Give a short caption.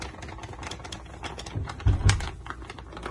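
Plastic flour bag crinkling and crackling as flour is poured from it into a bowl.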